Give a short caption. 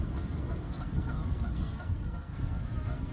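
A flock of geese honking, many short calls overlapping without pause, over a steady low rumble.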